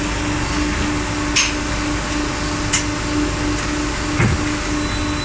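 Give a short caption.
Steady running noise of block-making plant machinery.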